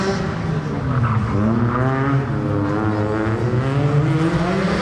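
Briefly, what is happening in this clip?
Rally car engine revving hard, its pitch rising and falling several times.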